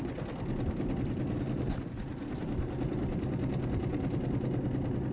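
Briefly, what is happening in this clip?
Small boat's outboard motor running steadily at low speed, a continuous low hum.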